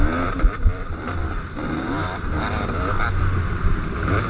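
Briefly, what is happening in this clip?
Two-stroke KTM 250 SX motocross bike engine revving up and falling back over and over as it is ridden, with short knocks and thumps here and there.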